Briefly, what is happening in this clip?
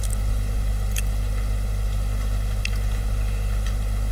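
Steady low hum with scattered small clicks and crackles over it.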